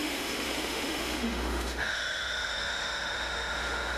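A steady low hum, with a held high, thin tone coming in about halfway through and sustaining.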